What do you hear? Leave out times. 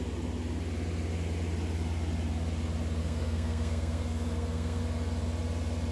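Western Star vacuum excavation truck running at work, its Weichai diesel engine and vacuum system giving a loud, steady low drone with a constant hum.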